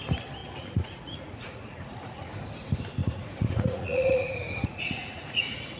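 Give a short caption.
Birds calling: repeated quick high chirps.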